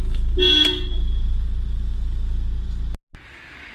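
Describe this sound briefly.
Car engine running, heard from inside the cabin as a steady low rumble, broken off abruptly a few times by edit cuts.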